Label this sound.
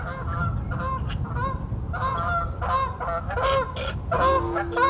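goose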